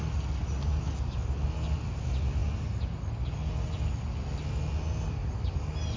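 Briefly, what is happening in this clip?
Outdoor ambience of small birds chirping over a steady low rumble.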